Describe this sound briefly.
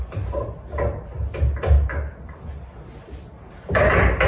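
A string of irregular knocks and thuds.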